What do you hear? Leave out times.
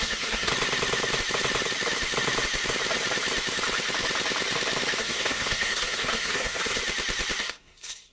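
Automatic pellet gun loaded with metal BBs firing full-auto: three short bursts.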